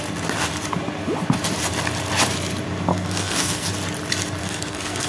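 A product box and its packing being opened and handled by hand: faint rustling with scattered small clicks and scrapes.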